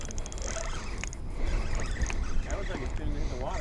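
Wind rumbling on the microphone, with light mechanical clicking and faint distant talk.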